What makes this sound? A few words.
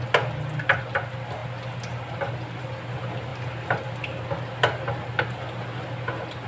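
stirring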